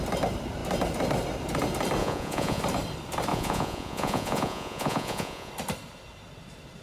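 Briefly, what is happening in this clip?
Container freight train passing close by.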